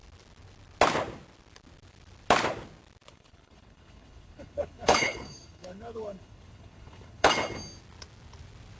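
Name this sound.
handgun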